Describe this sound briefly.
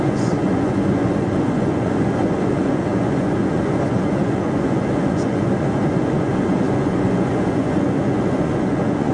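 Steady cockpit noise of an Eclipse 500 very light jet on approach: the drone of its twin Pratt & Whitney PW610F turbofans and the rush of airflow over the airframe, unchanging throughout.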